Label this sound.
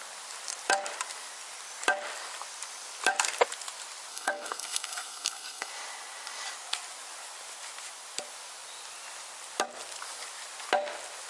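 maul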